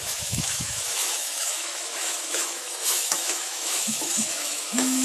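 Chopped tomatoes sizzling in hot oil in a ceramic-coated wok as a metal spoon stirs them through fried onions and ginger-garlic paste, with light scrapes and taps of the spoon. A short steady low hum comes in near the end.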